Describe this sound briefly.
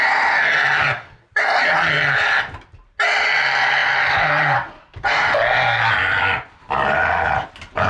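Domestic pig screeching while held for hoof trimming.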